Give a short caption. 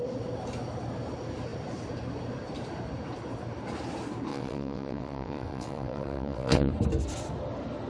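Seibu 2000 series electric train running: a steady rolling rumble with scattered faint clicks.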